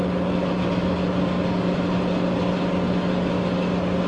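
Steady machine hum with a strong low tone and fainter overtones, holding even with no starts or stops.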